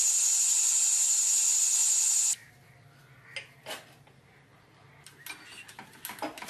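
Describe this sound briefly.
Metal lathe turning a metal workpiece, the cutting tool giving a steady high-pitched whine.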